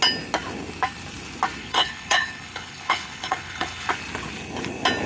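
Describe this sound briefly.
Metal spoon stirring and scraping chili paste in a small stainless-steel frying pan, with sharp clinks against the pan at irregular intervals over a steady sizzle of the frying paste.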